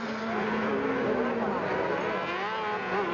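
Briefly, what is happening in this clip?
Several kartcross buggies racing on a dirt track, their high-revving motorcycle engines overlapping, each note rising and falling in pitch as the cars accelerate and back off.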